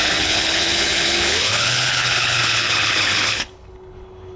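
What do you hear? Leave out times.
Electric drill boring a small pilot hole through a metal handlebar riser clamp with a twist bit, in three runs.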